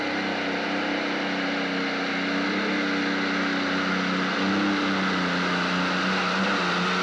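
Multi-engine modified pulling tractor running flat out under load as it drags the weight-transfer sled. It makes a loud, steady engine note that dips slightly in pitch about halfway through and then holds.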